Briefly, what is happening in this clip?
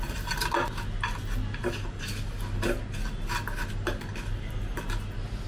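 Raw rohu fish-head pieces being tossed and rubbed in salt and turmeric by hand on a clay plate: irregular soft knocks and scrapes of the pieces against the plate.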